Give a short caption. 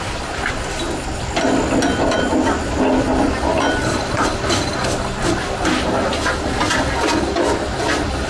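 Hand tools scraping and rubbing along the metal drum of an old rice grain separator as it is cleaned, with irregular clicks and knocks of metal tools on metal. The scraping is densest through the first two-thirds, and a few sharper knocks stand out later on.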